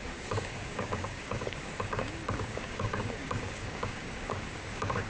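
Footsteps on hard pavement: short sharp clicks, about two a second and slightly uneven.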